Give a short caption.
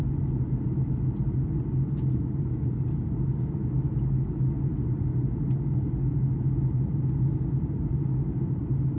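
Jet airliner cabin noise: a steady low rumble of engines and airflow with an even hum underneath.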